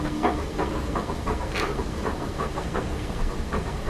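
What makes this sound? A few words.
dog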